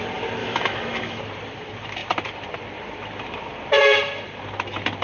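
A single short car-horn chirp, about a third of a second long, a little past the middle, from the car alarm being tested. A few faint clicks come before and after it over a steady low hum.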